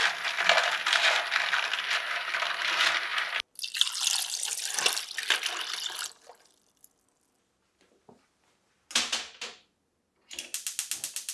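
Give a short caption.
Manila clam (asari) shells being rubbed together by hand in a bowl under a running tap: a dense clattering of shells clicking against each other over running water, washing the clams before cooking.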